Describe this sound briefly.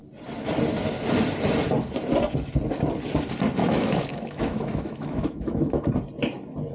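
A cardboard delivery box being opened and a large clear plastic bag crinkling and rustling as it is lifted out and handled, in long spells with short pauses. Occasional knocks and scrapes on the worktop.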